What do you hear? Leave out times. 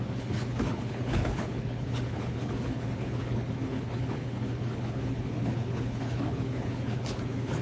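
Steady low machine hum, with a few light clicks and scrapes of a clear plastic storage tub being handled and scraped clean of drilling shavings.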